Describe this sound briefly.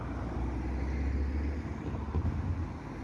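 Road traffic on a town street: cars driving past, engine and tyre noise swelling and fading as they pass.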